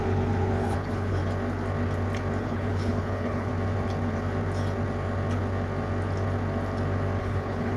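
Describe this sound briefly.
Eating by hand: soft wet squishes and small clicks of fingers mixing rice on a plate, and chewing, over a steady low electrical hum.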